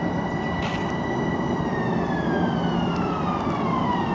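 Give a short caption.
Metro-North M7A electric multiple-unit train coming in over steady wheel and rail noise, its traction motors giving a steady high whine.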